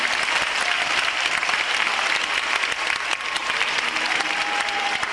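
A large arena crowd applauding steadily, a dense, even patter of many hands clapping.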